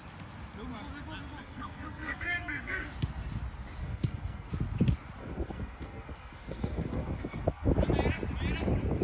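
Youth football match sounds: distant shouts of players on the pitch, a few sharp knocks like the ball being kicked, and a low rumble from wind on the microphone.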